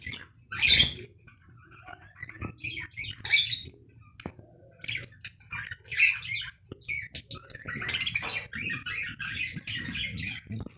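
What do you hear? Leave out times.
Budgerigars chirping, with several short, loud bursts of splashing and wing-flapping as a budgie bathes in a shallow water dish.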